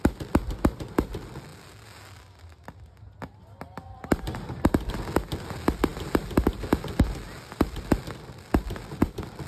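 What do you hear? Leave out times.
Fireworks going off close by: a rapid, uneven string of sharp pops and bangs with dense crackling between them.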